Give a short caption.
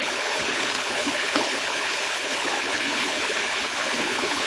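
A river flowing steadily, an even rushing of water with a few faint clicks.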